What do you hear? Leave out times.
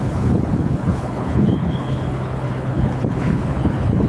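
Wind buffeting a handheld camera's microphone: a gusty low rumble that surges irregularly, over a steady low hum.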